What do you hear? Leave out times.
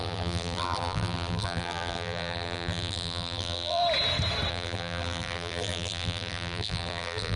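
Basketball game sound in a large gym: a ball dribbled on the hardwood court under steady background talk from players and spectators.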